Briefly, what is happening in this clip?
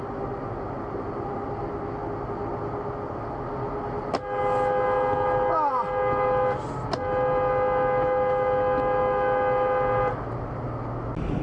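Vehicle engine and road noise.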